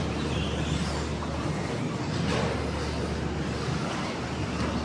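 Electric RC stadium trucks racing on a dirt track: motors whining up and down in pitch over the rush of tyres on the clay, with an occasional knock as a truck lands or hits something, one of them about halfway through.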